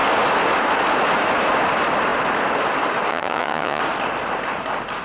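Large audience applauding, dense and steady, dying away near the end.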